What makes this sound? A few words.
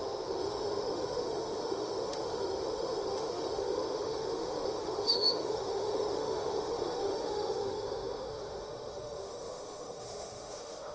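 steam locomotive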